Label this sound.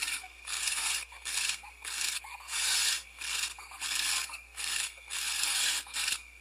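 owl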